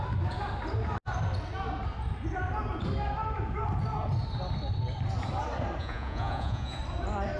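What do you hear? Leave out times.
Youth basketball game sounds in a large gym: a basketball bouncing on the hardwood floor and footwork on the court, with indistinct voices of players and spectators echoing in the hall.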